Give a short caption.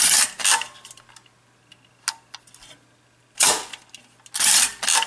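Kiev 60 medium-format SLR being cocked and fired over and over.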